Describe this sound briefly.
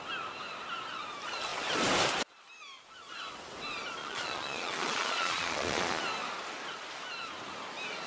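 Ocean surf washing in and out in swells, with many short seabird calls over it.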